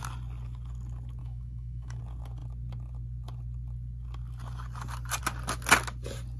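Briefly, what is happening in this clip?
Clear plastic blister packaging being handled: scattered clicks and crinkles.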